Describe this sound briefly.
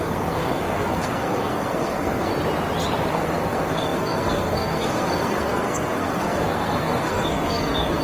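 A small songbird singing short phrases of clear notes alternating high and low. The phrases come several times.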